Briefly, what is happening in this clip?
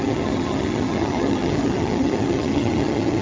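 Freight train of high-sided box wagons hauled by a Class 66 diesel locomotive, rolling past.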